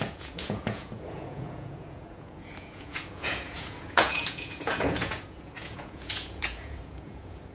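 Dry-erase markers on a whiteboard: light taps and short scratchy strokes, with a louder cluster of clicks and scrapes about halfway through.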